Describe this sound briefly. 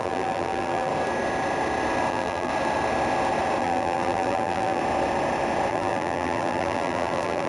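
Older commercial refrigeration condensing units running: three-phase compressors making a steady, pretty loud mechanical hum with a few constant tones held through it.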